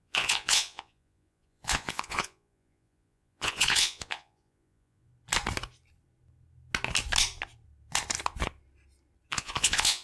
Releasing the magazine of my 9mm Taurus G2c. Recorded indoors using a Blue-Yeti microphone. Cleaned in Audacity.